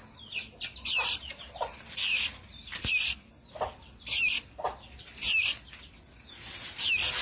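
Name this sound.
bird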